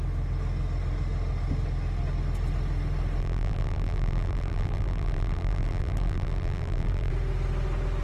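International Harvester tractor engine running steadily at low throttle, heard from inside the cab.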